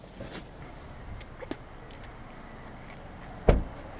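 A few light clicks and knocks as someone gets out of a 2017 Mazda CX-5, then the car's door shut with one solid thud near the end.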